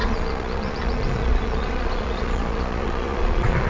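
Bees buzzing steadily around flowers, with a few faint high chirps in the background.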